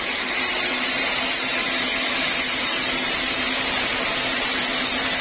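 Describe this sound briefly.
Band sawmill's blade running through a log in one long continuous cut: a loud, steady rushing noise with a faint low hum beneath it.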